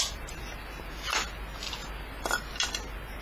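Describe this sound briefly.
Plastic ink pad cases clicking and knocking as they are picked up and set down, a few separate sharp clicks.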